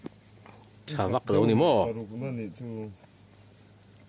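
A person's voice for about two seconds in the middle, rising and falling in pitch, after a few soft clicks near the start.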